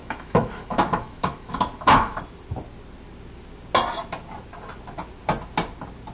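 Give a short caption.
Irregular clinks and knocks of a stainless steel stand-mixer bowl and its beater being handled as ingredients go in and the beater is fitted.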